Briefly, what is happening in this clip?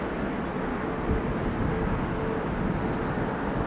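Jet engines of a large airliner running, a steady rushing noise with a whine in it.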